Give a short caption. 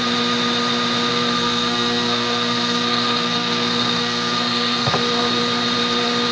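Homemade 3D printer running mid-print: a steady hum made of several constant tones over a light hiss.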